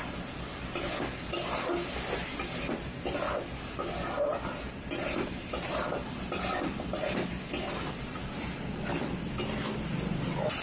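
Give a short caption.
A long metal spoon stirs and scrapes in an aluminium kadai of frying onion-tomato masala.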